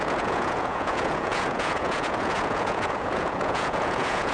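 Passenger train running at speed, heard from the open coach window: steady wheel and track rumble with frequent irregular clacks, under heavy wind rush on the microphone.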